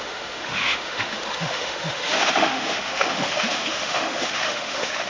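Water splashing as a man wades through a shallow, rocky stream, over the steady rush of the flowing water. The splashing is loudest for about a second, a little over two seconds in.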